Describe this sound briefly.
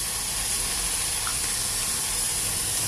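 Aerosol can of Figaro shaving foam spraying in one steady, unbroken hiss as foam is let out in ribbons; the can is nearly emptied by it.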